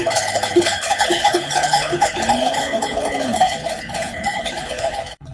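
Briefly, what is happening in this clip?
Many cowbells clanging irregularly as a herd of Brown Swiss cattle moves about, with repeated low rising-and-falling calls of cows lowing.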